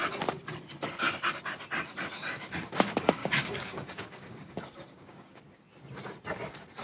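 A bull terrier and a hovawart playfighting: dogs panting, with irregular short scuffles and knocks, easing off briefly a little past the middle.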